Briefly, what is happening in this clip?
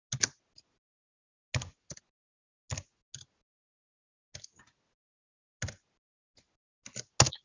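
Computer keyboard keys being typed slowly and unevenly: faint separate clicks with short pauses between them.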